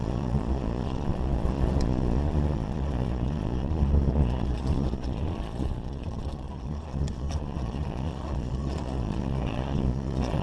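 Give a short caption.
Wind rushing over a helmet camera's microphone as a mountain bike rolls down a dirt trail, its tyres rumbling on the ground, with a few light clicks and rattles from the bike.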